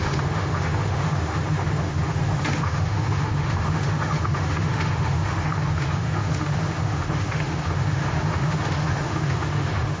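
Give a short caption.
A pot of chicken afritada, a thick tomato-sauce stew, bubbling steadily at a simmer.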